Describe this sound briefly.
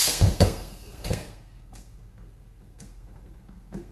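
Pneumatic brad nailer firing nails into wooden trim.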